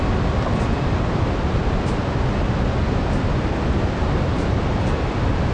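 Steady, dense rush of a large mountain river running through a deep gorge, the Langtang Khola in spate below the trail.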